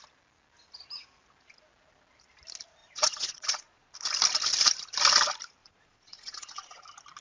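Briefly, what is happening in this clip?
Water splashing and pouring in several bursts as a plastic basin is scooped through a muddy, water-filled hole and lifted out dripping, with small fish in it.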